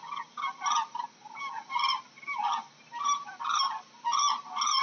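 Cranes calling: a rapid, irregular series of short, loud calls, about two a second.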